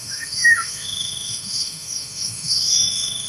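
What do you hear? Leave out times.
Tropical forest insect chorus.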